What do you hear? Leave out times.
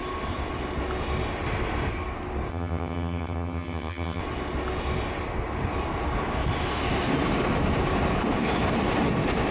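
Container freight train hauled by a JR Freight EF210 electric locomotive, with Koki 100 container wagons, approaching and passing.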